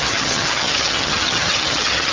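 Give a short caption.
Hydraulic ram pump of PVC and stainless steel.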